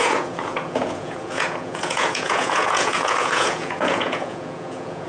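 Plastic packaging bag crinkling and rustling as it is lifted out of a cardboard box and pulled off an item, in irregular runs of crackles that stop about four seconds in.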